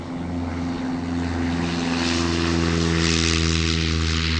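A propeller aircraft's piston engine running steadily, with propeller noise that builds to a louder rush about halfway through.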